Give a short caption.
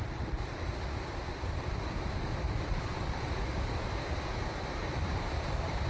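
Ocean surf breaking and washing in foam around a rock, under heavy wind noise on the microphone: a steady, loud rumble weighted to the low end.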